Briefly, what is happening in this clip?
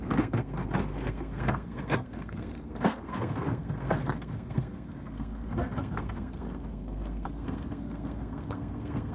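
JCB backhoe loader's diesel engine running steadily while its digging bucket scrapes and breaks through rocky ground, stones clattering and knocking against the steel bucket.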